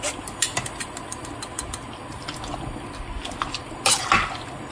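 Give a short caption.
A metal spoon stirring and scraping doenjang through a fine mesh strainer in a stainless steel pot of soup, with light clicks of metal on mesh.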